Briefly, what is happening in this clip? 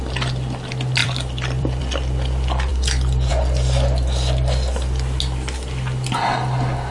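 Close-miked eating of rabokki ramen noodles: wet chewing and mouth clicks throughout.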